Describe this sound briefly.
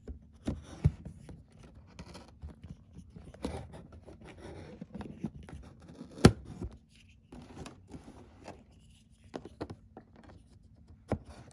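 A cardboard figure box being slit open and handled with a small box cutter.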